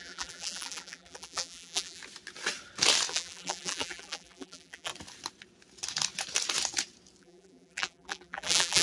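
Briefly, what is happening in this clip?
Strips of small plastic bags of diamond painting resin drills crinkling as they are handled, in irregular bursts with short pauses between.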